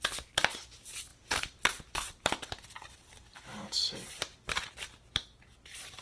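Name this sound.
playing cards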